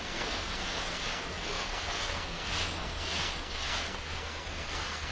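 Speedboat running at speed: a steady low engine drone under the rush of water and spray from the hull and wake, with wind buffeting the microphone.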